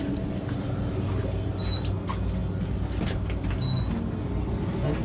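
Steady low hum of shop refrigeration, with a short high beep repeating about every two seconds and a few light handling clicks as a freezer door is opened.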